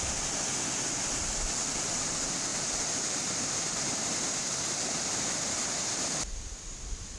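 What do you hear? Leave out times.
Steady rushing of river water pouring through a concrete intake dam.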